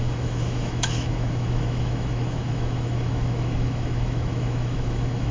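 A steady low machine hum, with one short click about a second in.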